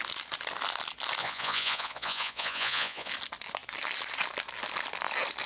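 Foil wrapper of a 2004 Fleer Sweet Sigs football card pack crinkling and tearing as it is pulled open by hand, a dense continuous crackle.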